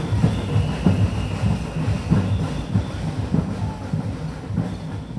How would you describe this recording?
Summer Carnival in Fuzine. You can hear a bell ringers on this recording.